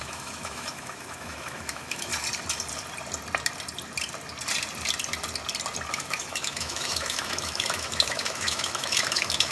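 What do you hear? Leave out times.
Chicken wings deep-frying in hot canola oil: a steady crackling sizzle that grows louder as more wings go into the oil.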